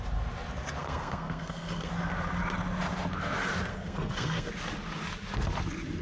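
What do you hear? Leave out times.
A cardboard cabin-filter box being opened and a new pleated paper cabin air filter slid out and handled: scattered sharp clicks, scrapes and rustles of cardboard and paper, over a steady low rumble.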